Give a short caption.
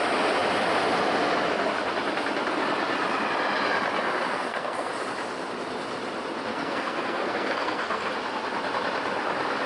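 An electric train passing close by on the main line, its wheels rattling over the rails.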